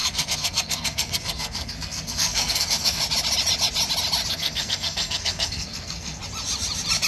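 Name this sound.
parakeet chick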